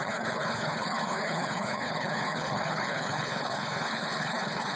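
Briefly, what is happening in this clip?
1948 Baird Beaver garden tractor's small single-cylinder air-cooled engine idling steadily.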